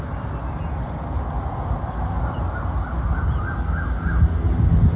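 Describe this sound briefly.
Outdoor ambience.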